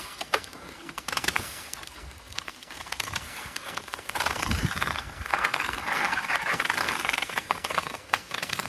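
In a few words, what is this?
plastic sheet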